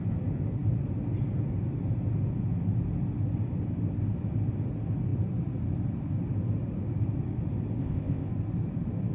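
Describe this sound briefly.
Steady jet airliner cabin noise heard from a window seat over the wing: the even low rumble and rush of the Airbus A320-family's turbofan engines and airflow in flight.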